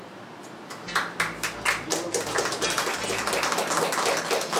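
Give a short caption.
A small group clapping by hand.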